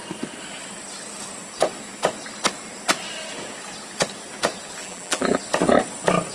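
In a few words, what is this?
chopping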